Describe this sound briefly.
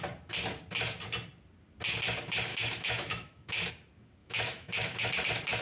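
Olivetti Studio 46 manual typewriter being typed on.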